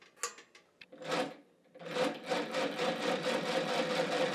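A few clicks from the push-button gas valve of the engine's burner, then, about two seconds in, a home-built 8-cylinder Stirling engine running with a fast, steady mechanical clatter.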